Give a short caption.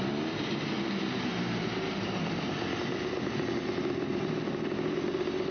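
Engine of a scaled-down mini car running as it is driven slowly, its pitch rising and falling with the throttle.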